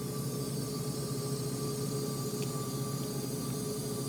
recording taken outside behind the Center for the Arts, by an air vent and water main on a wet and rainy day
Allentown, PA, USA, 9 December 2014, ~14:00